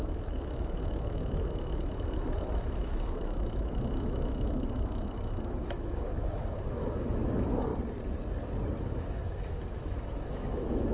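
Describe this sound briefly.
Steady low rumble of wind on the microphone and tyre noise from a bicycle in motion, with a couple of faint clicks.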